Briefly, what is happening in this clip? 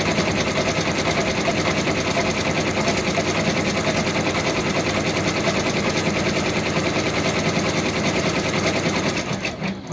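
Brother PR1050X multi-needle embroidery machine stitching steadily at speed.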